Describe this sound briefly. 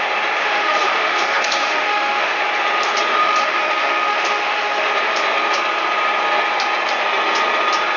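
Metal shaper running and cutting: steady machine noise with a steady whining tone and gear hum, scattered with irregular sharp clicks.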